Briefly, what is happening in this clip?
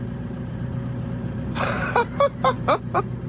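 Telehandler engine idling with a steady low hum.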